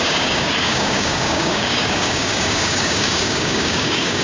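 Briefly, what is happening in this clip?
Freight cars of a Union Pacific mixed freight train rolling past close by: a loud, steady rumble of steel wheels on rail, with a repeating clack as the wheels cross the rail joints.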